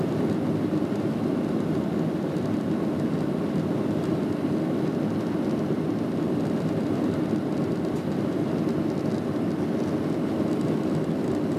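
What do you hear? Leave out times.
Steady in-cabin noise of a Boeing 737-700 in flight, heard from a seat over the wing: the low, even rumble of its CFM56 turbofan engines mixed with airflow rush, unchanging throughout.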